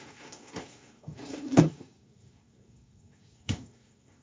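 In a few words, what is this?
rustling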